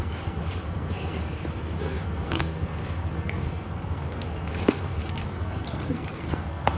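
Clear plastic Ferrero Rocher box crackling and clicking as it is handled and its lid pried at, a few sharp clicks spread through, over a steady low hum.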